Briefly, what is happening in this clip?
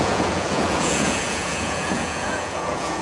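Tosaden 600-type tram heard from inside the car while running: a steady rumble of wheels and running gear.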